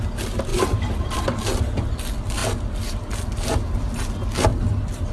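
A knife cutting through crisp, flaky kol böreği (rolled Turkish filo pastry) on a tray: a run of irregular crackly crunches, two or three a second, over a low steady hum.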